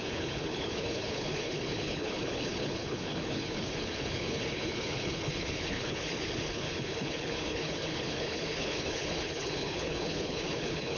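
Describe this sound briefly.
Freight train of open-top coal cars rolling past at close range: a steady, loud rumble of steel wheels on rail with a faint, thin high wheel squeal over it.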